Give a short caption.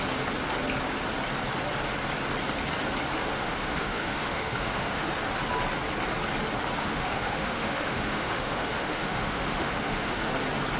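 Steady, even rain: a dense hiss of many drops that does not let up. Faint soft tones sound now and then underneath.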